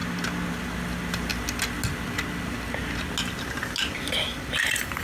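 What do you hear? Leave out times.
Plastic Lego Duplo bricks and train cars clicking and knocking together as they are handled.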